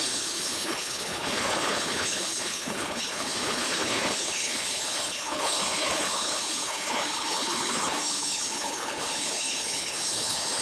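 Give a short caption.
A long freight train of tank cars and autorack cars rolls past close by: a steady rush of steel wheels on rail, irregular clacks as the wheel sets cross rail joints, and thin, high wheel squeal.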